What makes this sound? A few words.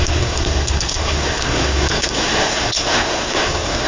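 tent fabric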